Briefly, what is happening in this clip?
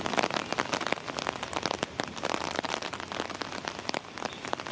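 Indian Railways express passenger coaches rolling past on wet track in the rain.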